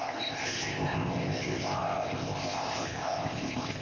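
A motor vehicle engine running with a fast, even low throb, under the chatter of a street crowd.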